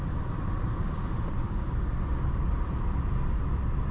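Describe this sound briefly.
Inside the cabin of a moving 2004 Volkswagen Golf Mk5 with a 1.6 FSI naturally aspirated four-cylinder petrol engine: engine and road noise make a steady low rumble.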